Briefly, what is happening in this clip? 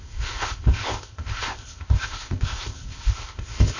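Close handling of denim jeans: fabric rubbing and brushing with scattered small snips and clicks.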